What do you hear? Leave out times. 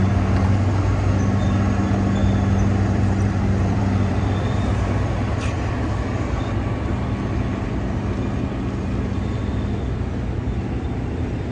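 Caterpillar D9T bulldozer's diesel engine running steadily.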